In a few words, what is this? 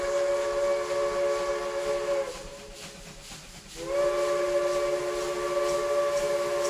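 steam whistle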